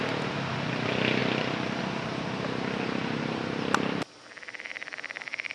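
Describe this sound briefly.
Motorcycles passing on a road: a loud, steady engine noise that slowly fades.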